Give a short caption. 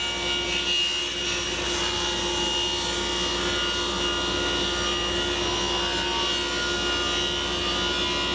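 Delta table saw running with a steady whine.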